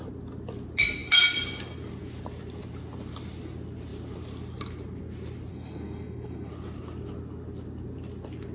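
A metal spoon clinks twice against a ceramic soup bowl as it is set down, about a second and a half and one and a half seconds in, each clink ringing briefly. A steady low hum runs under it.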